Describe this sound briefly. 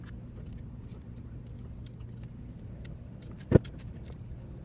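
Hand tools clinking against Lambretta engine parts.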